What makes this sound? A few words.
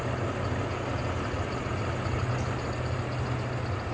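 diesel engine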